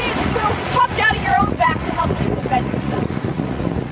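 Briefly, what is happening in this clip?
Wind rumbling on the microphone over a low wash of surf, with high-pitched voices talking indistinctly over it.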